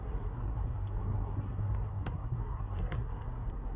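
Car running with a steady low rumble, with a few faint clicks scattered through it.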